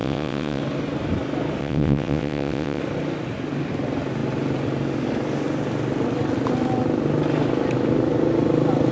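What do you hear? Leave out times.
Engines of stopped trucks and buses idling with a steady low hum.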